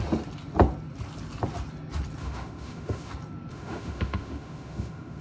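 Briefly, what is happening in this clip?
Spatula stirring a thick, chunky salad in a plastic mixing bowl: soft scraping with irregular knocks of the spatula against the bowl.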